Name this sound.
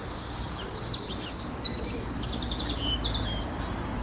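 birds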